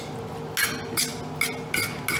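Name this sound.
mixing bowl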